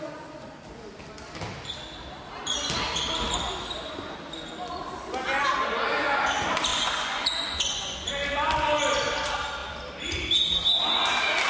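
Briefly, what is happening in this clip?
Handball bouncing on a sports-hall floor amid players' and spectators' voices calling and shouting, echoing in the hall.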